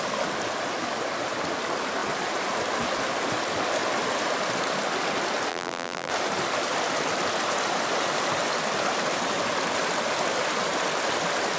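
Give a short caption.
Shallow rocky stream rushing over stones and small rapids.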